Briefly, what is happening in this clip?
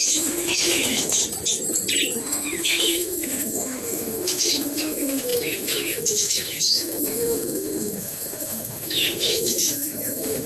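A flock of domestic pigeons cooing continuously, with frequent brief wing flaps.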